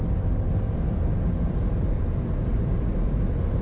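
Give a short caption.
The 2022 CUPRA Ateca's turbocharged 2.0-litre four-cylinder under full throttle, heard from inside the cabin, accelerating hard at high speed through third, fourth and fifth gear.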